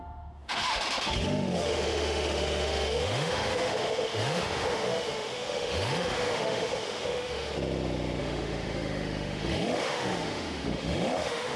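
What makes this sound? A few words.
car engine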